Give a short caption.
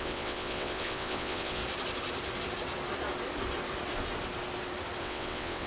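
HB graphite pencil shading on paper: a faint, continuous rubbing of pencil strokes.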